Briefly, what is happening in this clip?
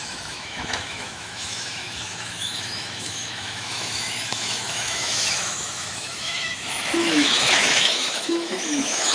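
Radio-controlled electric touring cars racing on an asphalt track.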